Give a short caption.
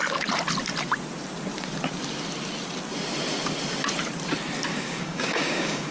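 Handling a just-landed bream and its tackle.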